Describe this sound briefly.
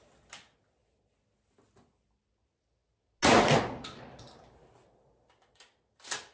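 12-gauge shotgun firing 28-gram slugs.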